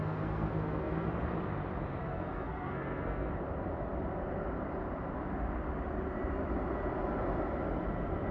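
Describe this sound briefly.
Jet airliner engines at takeoff power.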